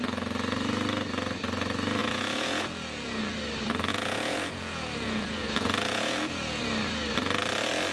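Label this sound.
motorcycle engine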